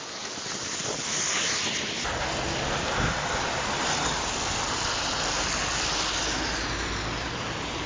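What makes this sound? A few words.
traffic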